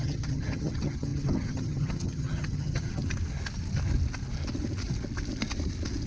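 Cyclocross bike rattling and clicking over a bumpy course, with many irregular sharp knocks over a steady low rumble of wind and tyre noise on the microphone.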